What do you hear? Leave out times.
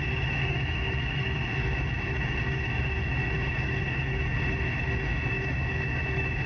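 Cabin noise of a McDonnell Douglas MD-88 taxiing, its tail-mounted Pratt & Whitney JT8D-200 series turbofans running steadily at low taxi power: a low rumble with a steady high whine over it.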